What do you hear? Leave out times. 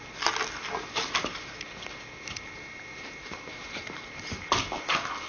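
A puppy chewing on and carrying a plastic dog bowl: irregular clacks, scrapes and crinkly crunching of teeth and the bowl's hard plastic.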